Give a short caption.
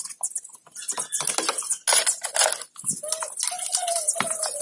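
Hand tools clicking, tapping and scraping on the metal of a Suzuki Smash motorcycle engine during a tune-up.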